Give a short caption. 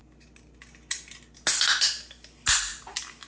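Juice pouring from a carton into a plastic sippy cup, with small knocks of the carton and cup on the counter.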